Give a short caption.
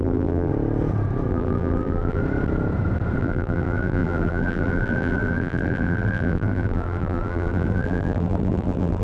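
Kawasaki ER-5 parallel-twin motorcycle engine heard from the rider's seat.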